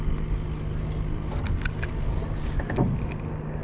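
Steady low hum of a small electric motor, with a few sharp clicks from a spinning reel being handled.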